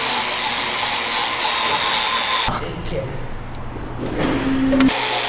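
Electric angle grinder with a brush wheel scrubbing the deck surface of a BMW X6M V8 engine block, a steady high whirring scrape of bristles on metal. It breaks off a little under three seconds in and starts up again about five seconds in.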